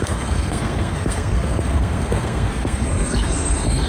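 Footsteps of a person walking outdoors at about two steps a second, over a steady low rumble.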